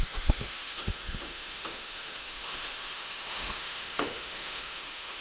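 Ground meat and onions sizzling in a hot skillet while a wire potato masher knocks against the pan, breaking up the meat. The knocks come thick in the first two seconds, then a few more spaced out, over a steady sizzle.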